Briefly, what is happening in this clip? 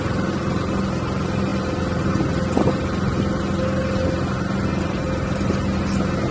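Boat motor idling with a steady hum, and a couple of faint knocks.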